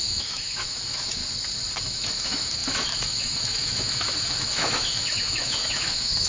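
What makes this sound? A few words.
insects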